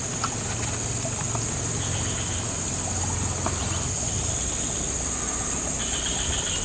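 Steady high-pitched insect chorus, with a second, lower insect trill coming and going and clearest near the end.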